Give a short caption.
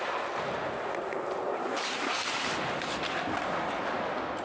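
Skateboard wheels rolling on a smooth concrete floor, broken by several sharp clacks of the tail popping and the board landing during a switch varial heelflip.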